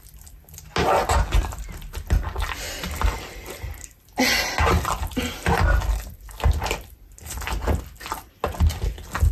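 A metal spoon stirring and folding thick mashed potatoes in a saucepan, hand-mixed rather than with a mixer: irregular soft squelches and scrapes with occasional dull knocks of the spoon against the pan.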